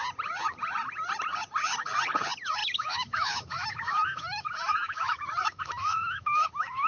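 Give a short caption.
A flock of small birds chirping and twittering, many short squeaky calls overlapping without a break.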